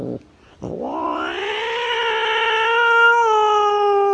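A recording of a cat caterwauling, played back. One long yowl falls in pitch and breaks off just after the start. About a second in, a second yowl rises and is then held at a steady pitch.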